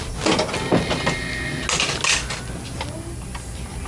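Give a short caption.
Items being handled and bagged at a shop checkout counter.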